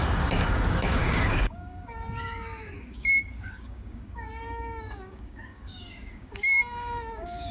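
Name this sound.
kitten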